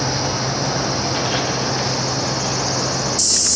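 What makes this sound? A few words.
cicadas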